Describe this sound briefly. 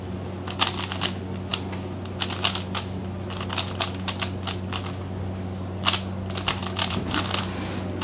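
Stickerless plastic 3x3 Rubik's cube turned rapidly during a speed-solve: bursts of quick clicking and clacking as the layers snap round, with short pauses between runs of moves, over a steady low hum.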